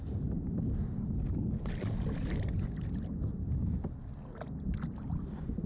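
Wind rumbling on a kayak-mounted GoPro's microphone, with scattered knocks and clicks, a sharp one about two seconds in.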